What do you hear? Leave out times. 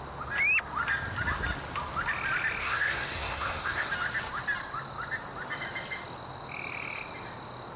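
Rainforest ambience: a steady high-pitched insect drone throughout.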